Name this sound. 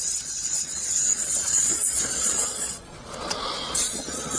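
fish splashing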